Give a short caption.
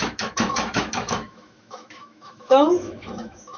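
Wire whisk beating mashed potatoes in a metal pot.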